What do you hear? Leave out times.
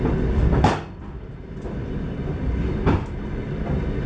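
Moving train heard from inside a carriage: a steady rumble of wheels on rails.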